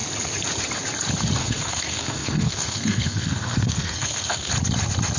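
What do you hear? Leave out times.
Water running from a hose and splashing in a plastic basin as a lamb head is scrubbed and rinsed by hand.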